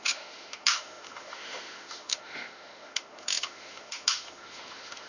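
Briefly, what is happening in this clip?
Hand ratchet on a long extension clicking in short, irregular spurts as oil pan bolts are broken loose.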